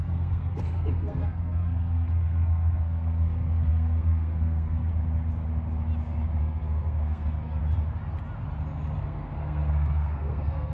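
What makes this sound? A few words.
voices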